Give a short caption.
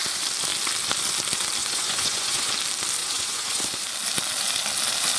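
Chunks of Murray cod coated in fried onion sizzling in hot oil in a frying pan: a steady hiss with many small pops.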